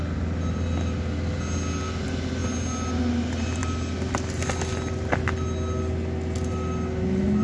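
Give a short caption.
An engine running steadily, its pitch wavering up and down for a stretch.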